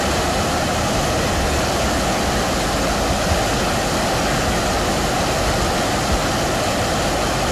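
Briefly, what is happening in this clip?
River water rushing over a small stepped weir, a loud, steady wash of white water.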